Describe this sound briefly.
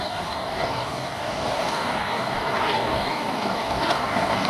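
LGB garden-scale model train running along its track, heard from on board.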